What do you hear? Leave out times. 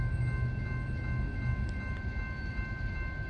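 Railroad grade-crossing warning bells ringing steadily, with a low rumble underneath.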